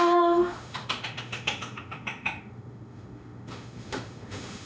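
Typing on a laptop keyboard: a quick run of keystroke clicks, a pause, then a few more keystrokes near the end. A short steady hum comes first, in the opening second.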